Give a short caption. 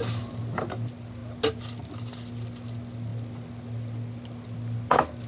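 Kitchen jars and containers being picked up and set down on a counter as groceries are put away: a quick run of clatters and knocks.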